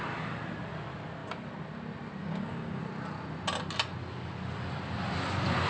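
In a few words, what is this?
road traffic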